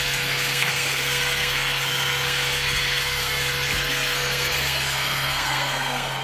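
Electric random orbital sander running steadily.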